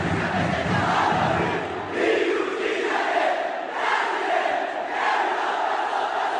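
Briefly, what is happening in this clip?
Large football stadium crowd chanting and singing together, loud and continuous.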